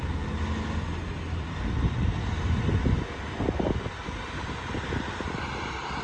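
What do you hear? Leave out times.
Road traffic with trucks passing: a steady low rumble.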